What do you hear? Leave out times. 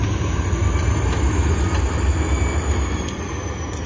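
Diesel-electric locomotives of a freight train passing close by with a deep engine rumble, the wheels giving a high squeal that rises and falls in pitch and clacking over the rail joints.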